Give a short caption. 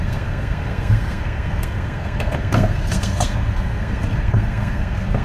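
Clicks and knocks of a metal drawer runner and screws being handled against a chipboard cabinet panel, over a steady low room hum.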